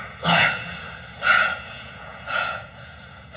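A man breathing hard after being knocked flat in a sparring bout: three heavy breaths, about a second apart.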